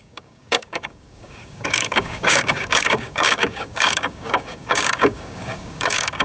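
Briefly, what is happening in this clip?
Ratchet and socket tightening a bolt through lumber: a few metal clinks as the wrench and socket are fitted.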